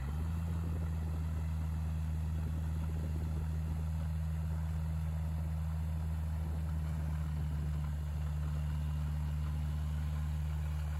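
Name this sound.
aircraft engine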